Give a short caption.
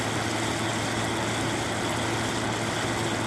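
Window air conditioner running: a steady, unchanging motor hum under the rushing noise of its fan.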